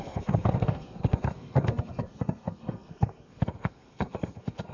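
Aerial fireworks display: a rapid, irregular string of bangs and crackling pops from bursting shells.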